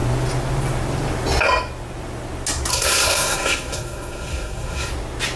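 Steel clutch-drum parts of a TH400 automatic transmission handled on a steel workbench: one sharp metal clank about a second in, then about a second of scraping and rattling as a part is lifted out of a drum, and a few lighter clicks near the end.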